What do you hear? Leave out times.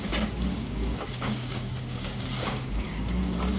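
Doosan DX140 wheeled excavator working a hydraulic concrete crusher jaw through reinforced-concrete rubble: irregular cracking and crunching of concrete breaking off the rebar, over the diesel engine, whose note rises and falls several times as the hydraulics take up load. The crushing strips the concrete from the steel so the rebar comes out clean for scrap.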